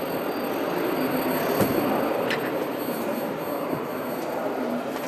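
Steady background noise of a busy exhibition hall, with a few faint clicks.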